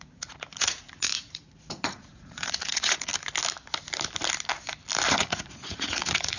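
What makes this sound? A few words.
cellophane wrapper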